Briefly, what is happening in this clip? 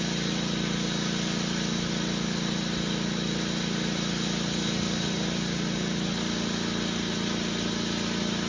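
Steady hum of an idling engine.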